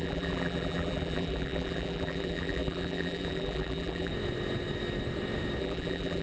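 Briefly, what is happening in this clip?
Honda VFR800's V4 engine running at road speed on a motorcycle, heard from a camera mounted low by the front wheel under heavy wind and road noise.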